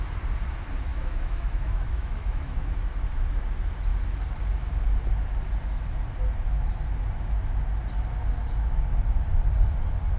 all the mornings of the ... - jul 25 2013 thursday 09:15
Maribor, Slovenia